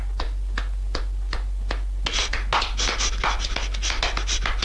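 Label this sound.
clicks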